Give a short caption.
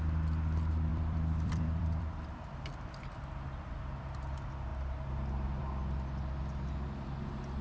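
Boat motor running steadily under way.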